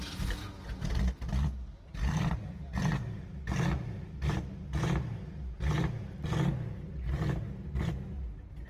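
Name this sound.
car engine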